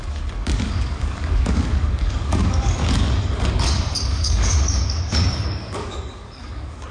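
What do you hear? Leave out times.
Basketball bouncing on a wooden gym floor during play: repeated knocks.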